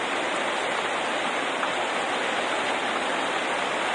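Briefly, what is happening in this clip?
Heavy rain pouring down in a steady, dense hiss, with three brief dropouts to silence.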